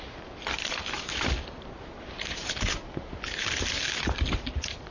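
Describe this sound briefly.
Irregular bursts of rustling and crunching.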